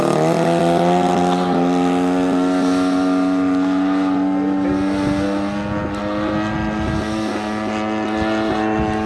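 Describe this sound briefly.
Engine and propeller of an Aeroworks Extra 260 radio-controlled model airplane in flight. The engine runs loud and steady.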